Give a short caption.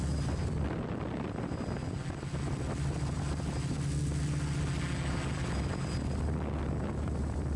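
Quadcopter's electric motors and propellers buzzing steadily, picked up by the camera on board. The motor pitch wavers and shifts several times as the motor speed changes.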